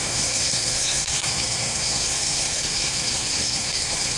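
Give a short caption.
Moong and maash daal vadas deep-frying in hot oil in a frying pan.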